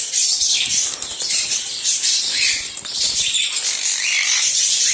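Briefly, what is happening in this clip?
Caged parakeets chattering.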